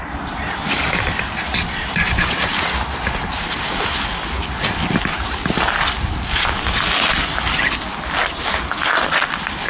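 Footsteps crunching on a gravel path, irregular and uneven, over a low rumble of wind on the microphone. Two louder, longer sounds stand out near the end.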